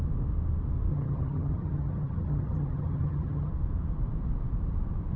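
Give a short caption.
Steady road and tyre rumble heard inside the cabin of a 2024 Range Rover Evoque cruising at motorway speed, with a low hum from its 2.0-litre four-cylinder petrol engine.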